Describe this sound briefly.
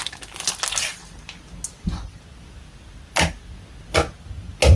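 Bubbly slime being pressed, squeezed and stretched by hand: irregular sharp pops and clicks, with short softer rustling sounds between.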